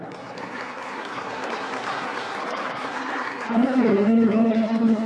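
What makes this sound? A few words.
applause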